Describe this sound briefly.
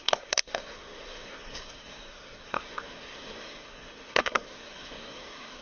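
Waves washing on a beach.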